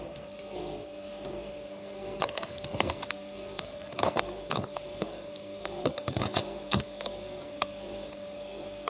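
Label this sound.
washing machine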